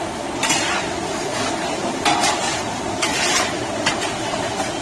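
A metal spatula scrapes and stirs chopped peppers and tomatoes coated in tomato paste around a large stainless steel pan, in several irregular strokes, over a steady sizzle of frying.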